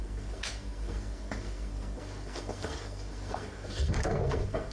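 A refrigerator door being pulled open: a short, muffled rush of sound about four seconds in, with faint clicks before and after.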